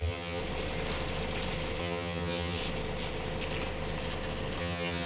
Sound effects > Other mechanisms, engines, machines
clip auto (20)
Auto, Avensis, Toyota